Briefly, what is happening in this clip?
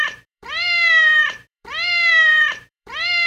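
An animal calling repeatedly.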